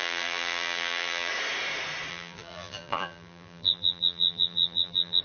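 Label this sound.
hand mixer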